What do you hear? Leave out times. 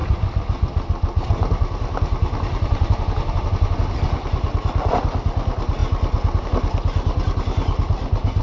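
Royal Enfield single-cylinder motorcycle engine running steadily with an even, rapid thump as the bike rides a rough gravel track. A few sharp knocks and rattles come through from the bike on the stones.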